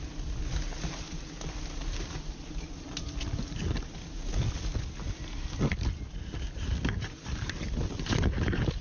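Low rumble of wind on the microphone with rustling and irregular knocks from climbing among tree branches, the knocks more frequent in the second half.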